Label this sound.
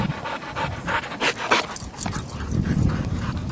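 dog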